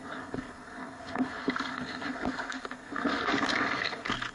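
Small RC boat running through shallow water, heard from an onboard camera: a continuous rush of water against the hull with a faint steady motor tone. About five sharp knocks are spread through it, the last ones as the boat pushes into reeds.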